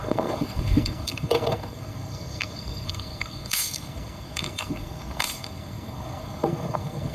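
Metallic clicks and clacks of a Beretta M9 9mm pistol being handled with its magazine. There are a few light clicks, then two sharp, louder clacks, the first a bit under four seconds in and the second about a second and a half later.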